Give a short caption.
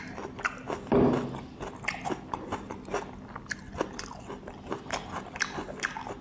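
Close-up chewing of mouthfuls of pork and rice eaten by hand, with many small wet mouth clicks and a few louder bites.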